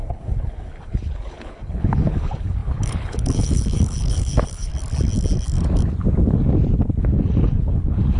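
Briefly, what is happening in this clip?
Wind buffeting an action camera's microphone: a loud, gusting low rumble that swells and dips.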